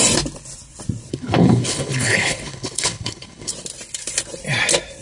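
Cardboard package being handled while its tough packing tape is cut at with a razor blade: scraping and rustling with a few sharp clicks, and a dull thump about a second in.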